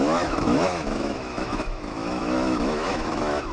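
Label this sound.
dirt bike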